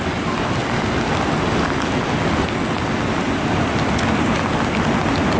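Heavy rain pouring on wet pavement: a steady hiss dotted with small drop clicks. A low rumble swells right at the end.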